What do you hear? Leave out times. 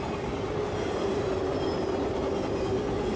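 Freight train cars loaded with trailers and containers rolling past at speed: the steady rumble of steel wheels on rail, with a constant hum beneath and short high wheel squeals now and then.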